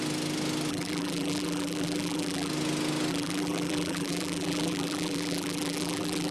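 6.5 hp petrol engine of an Evolution EVO system running steadily at constant speed, driving the dirty water pump.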